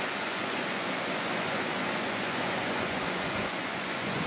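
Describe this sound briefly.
Fast-flowing water in a hydro canal, a steady rushing noise.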